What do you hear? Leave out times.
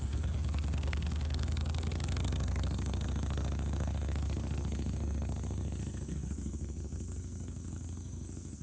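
Steady high-pitched insect chirring.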